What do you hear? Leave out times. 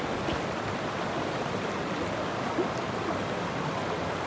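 Creek running after rain: a steady, even rush of flowing water.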